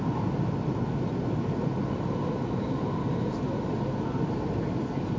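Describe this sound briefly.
Steady running noise of an E2 series Shinkansen train at speed, heard from inside the passenger cabin: a low, even rumble of wheels on rails and passing air.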